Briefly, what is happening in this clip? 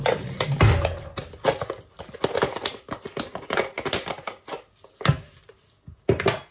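Spice jars being opened, shaken and set down next to a stainless steel mixing bowl: irregular clicks, rattles and knocks.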